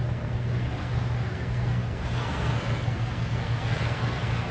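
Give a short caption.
Ocean waves washing onto a sandy beach.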